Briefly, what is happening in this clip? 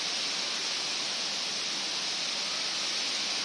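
Jewel Changi Airport's Rain Vortex indoor waterfall pouring down into its basin: a steady, even rush of falling water.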